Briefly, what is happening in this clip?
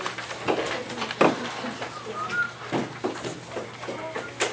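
Classroom background of students' low chatter and paper rustling as packets and sheets are handled, with a few sharp knocks.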